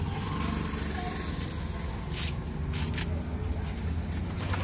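Steady low rumble of street traffic and idling motor engines, with a couple of brief high rustles about two and a half and three seconds in.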